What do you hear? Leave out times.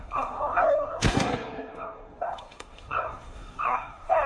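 A pack of beagles baying in chase on a rabbit's trail, many voices overlapping in long, drawn-out calls.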